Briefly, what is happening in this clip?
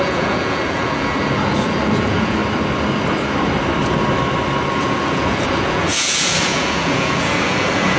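Steady city street noise of passing traffic.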